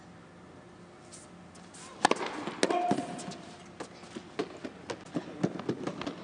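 Tennis ball struck by racquets on an indoor hard court: a hard hit about two seconds in and another about half a second later. A run of scattered sharp taps follows.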